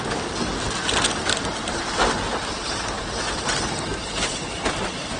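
Railway carriage running slowly along the track: a steady rumble and rattle of wheels and coachwork, with frequent irregular clicks and knocks.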